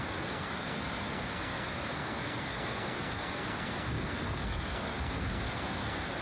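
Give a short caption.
Mountain stream in spate, swollen with thawing snow: fast white water rushing over rocks in a steady, loud, even rush.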